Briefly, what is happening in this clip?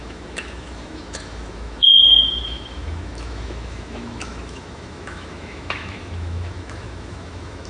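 Tableware and food being handled at a meal, in a quiet room.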